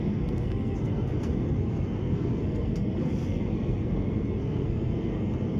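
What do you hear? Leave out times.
Steady low rumble of a jet airliner's cabin, heard from a window seat beside the wing-mounted turbofan engine as the plane descends.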